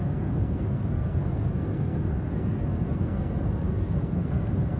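Steady low rumble inside the cabin of a Boeing 737-700 rolling along the ground with its CFM56 engines running, heard from a window seat over the wing.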